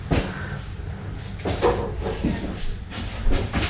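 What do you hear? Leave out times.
A few soft knocks and handling clicks in a small room.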